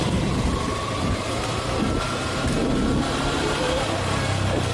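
Motorcycle engine running steadily at low road speed, with street and traffic noise around it; there is a short louder patch about three seconds in.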